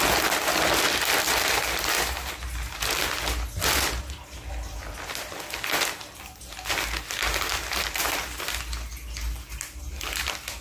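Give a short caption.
Plastic mailer bag crinkling and rustling as it is handled and cut open with scissors; the noise comes and goes, with quieter spells between handlings.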